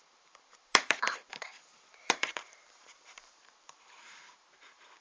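A few sharp taps and clicks from a small plastic toy figure being handled close to the microphone, about half a second in and again about two seconds in.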